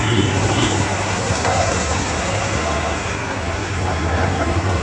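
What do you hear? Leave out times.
Outdoor street ambience.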